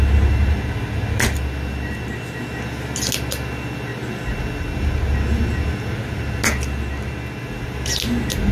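Engineer SS-02 spring-loaded solder sucker: two sharp snaps of its plunger firing, about five seconds apart, with a pair of lighter clicks a couple of seconds after each as it is charged again. A low, uneven hum of 3D printers runs underneath.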